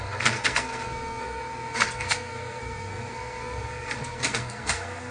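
HP Color LaserJet Pro MFP M477 laser printer running its internal motors with a newly replaced fuser film. It makes a steady whine over a low hum, with several sharp clicks from the mechanism.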